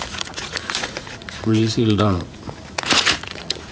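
Plastic courier mailer crinkling and a cardboard parcel box rustling as they are handled, loudest about three seconds in. A short spoken bit falls near the middle.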